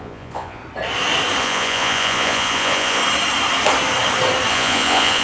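A steady hiss starts abruptly about a second in and holds at an even level, with a faint high steady tone inside it; a single click sounds near the middle.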